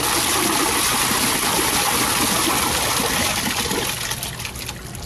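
Half of a cut-away toilet, its open side sealed with plexiglass, flushing: water rushes from the tank into the bowl, strongest for about four seconds, then dies away. The flow hits the plexiglass instead of swirling, and the bowl does not flush away.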